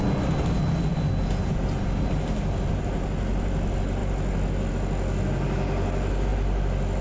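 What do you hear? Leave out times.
Van Hool AG300T trolleybus's auxiliary diesel engine running as the bus drives, heard from inside the passenger cabin.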